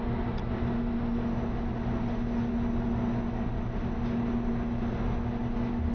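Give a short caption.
Inside a 2018 Nova Bus LFS natural-gas transit bus with a Cummins ISL-G engine, driving at a steady speed: the engine drones with a constant hum over road and tyre rumble.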